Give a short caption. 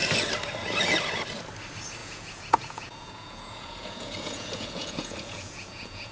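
Tamiya CR-01 scale RC crawler's electric motor and gears whining as it crawls over dirt and roots.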